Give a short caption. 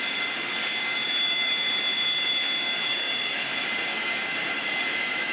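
Boeing 737-200's Pratt & Whitney JT8D jet engines running steadily at idle, a loud jet rush with a steady high-pitched whine.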